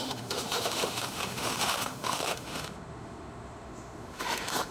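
Aluminium foil crinkling and crackling in quick irregular strokes as it is pulled back from smoked spare ribs, going quiet for about a second past the middle before crinkling again near the end.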